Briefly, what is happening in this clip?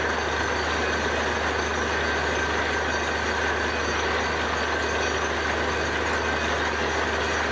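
Truck-mounted borewell drilling rig running steadily while drilling, slurry welling up at the bore: a heavy, unchanging engine drone with a broad hiss and a thin constant high whine over it.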